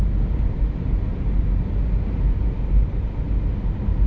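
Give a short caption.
Steady low road and engine rumble of a car cruising at highway speed, heard from inside the cabin.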